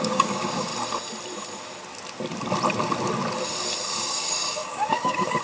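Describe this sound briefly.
Scuba regulator bubbles gurgling underwater.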